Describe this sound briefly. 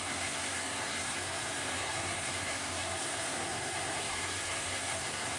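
Electric power tool motor running steadily at full speed.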